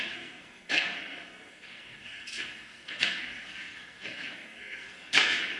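Padel rally: a ball being struck by solid paddle rackets and bouncing off court and glass, about six sharp pops spaced roughly a second apart, the loudest near the end. Each pop rings on in the hall's echo.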